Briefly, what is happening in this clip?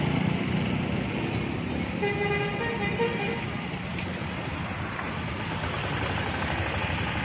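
Street traffic.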